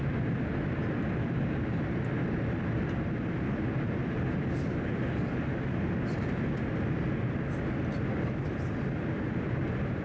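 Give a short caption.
Steady, loud running noise of a Class 395 'Javelin' high-speed electric train at speed, heard inside the passenger coach while it runs through a tunnel.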